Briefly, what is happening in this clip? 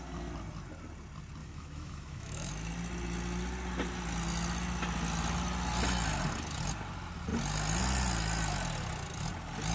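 Diesel farm tractor engine working under load as its front blade pushes into a tree and soil, its pitch rising and falling again and again as it bogs and picks up. Bursts of rushing, crackling brush-and-dirt noise come and go over it.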